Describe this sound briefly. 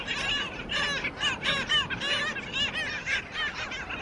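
Black skimmer colony calling.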